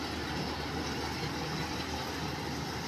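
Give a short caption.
Kubota DC105X combine harvester's diesel engine running steadily under load as it cuts rice.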